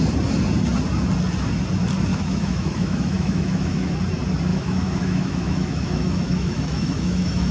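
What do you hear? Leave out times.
Steady low engine drone, with a thin steady high tone running over it.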